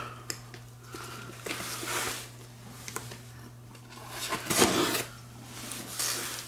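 A pocket knife slitting the packing tape on a cardboard box: three scratchy cutting strokes, with a few light knocks as the box is handled, over a steady low hum.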